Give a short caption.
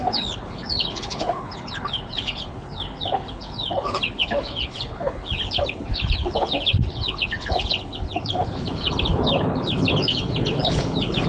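Chicks peeping continuously in many rapid, short, high chirps, with a hen's lower clucks now and then.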